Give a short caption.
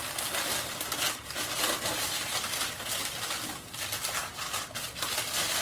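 Newspaper packing crinkling and rustling as a wrapped item is pulled out and unwrapped by hand, a steady crackle dotted with sharp little crackles.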